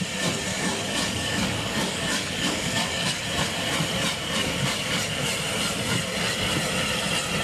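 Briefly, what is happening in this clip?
Unrebuilt Bulleid Battle of Britain class three-cylinder steam locomotive 34070 Manston working past.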